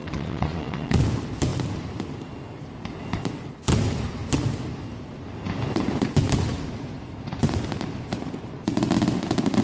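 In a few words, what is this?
fireworks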